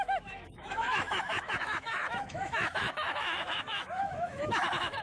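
A group of people laughing, shrieking and shouting over one another in excitement, with many voices overlapping.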